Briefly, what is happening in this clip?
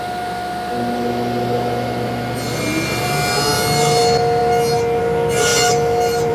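Table saw running with its blade set low, nibbling away a walnut board in repeated passes to cut a shallow slot.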